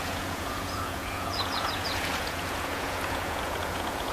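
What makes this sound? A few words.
water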